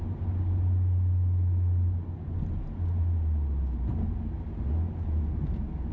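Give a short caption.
Opel Corsa OPC's 207 hp turbocharged 1.6-litre four-cylinder with a reworked exhaust, heard from inside the cabin while driving.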